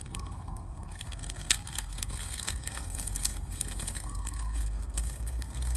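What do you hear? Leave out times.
Dry sticks and twigs crackling and snapping as they are handled and kindled into a small fire.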